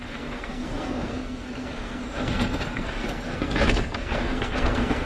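Mountain bike rolling fast down a dirt jump trail: tyre and frame noise over the ground with a low rumble, a thin steady hum throughout, and a short burst of clattering about four seconds in.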